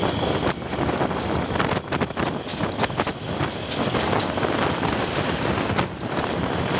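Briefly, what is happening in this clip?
Wind rushing over the microphone on a moving motorcycle, steady and loud, with the bike's engine and road noise mixed in underneath.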